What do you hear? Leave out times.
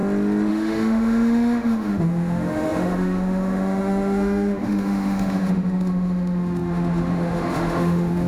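Renault Clio 172's 2.0-litre four-cylinder engine heard from inside the cabin, pulling hard on track.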